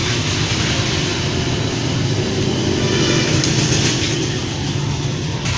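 Steady low rumbling background noise, with faint rustling and light clicks from cloth-strip yarn being worked on knitting needles.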